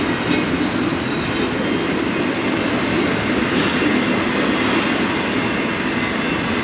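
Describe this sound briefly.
Double-stack intermodal well cars of a freight train rolling past on the rails: a steady rumble with scattered clicks of wheels over the track.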